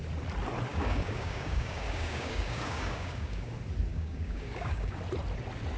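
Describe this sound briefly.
Sea surf.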